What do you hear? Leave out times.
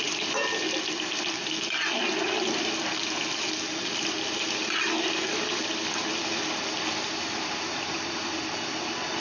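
Duck egg deep-frying in a wok of hot oil.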